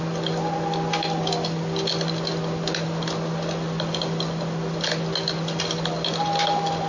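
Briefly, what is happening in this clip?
Singing bowls ringing with steady low tones that waver slightly and slowly fade, over the irregular crackling and popping of a wood fire.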